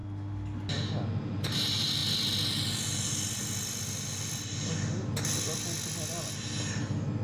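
Handheld fiber laser welder running along a seam in sheet metal: a loud steady hiss of shielding gas and the weld starts about two seconds in, breaks off briefly about five seconds in, then resumes. A low steady machine hum runs underneath.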